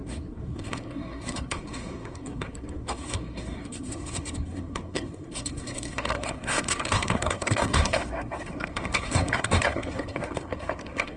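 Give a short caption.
Soldering iron desoldering braided ground wires from a CRT monitor's metal shield: scattered small clicks and scrapes of the tip and braid against the metal, over a low steady hum.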